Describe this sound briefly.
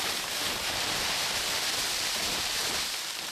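Dry brushwood and leaf litter crackling and rustling as branches are pulled and dragged off a tarp-covered debris shelter, with scattered sharp snaps of twigs.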